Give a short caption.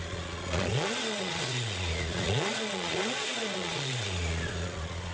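Honda CBR1100XX Super Blackbird's inline-four engine idling steadily.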